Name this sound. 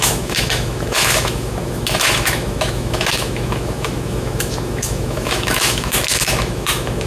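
crinkling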